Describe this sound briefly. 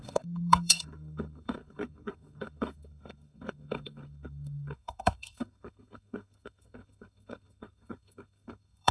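Dry orange clay being chewed close to the microphone.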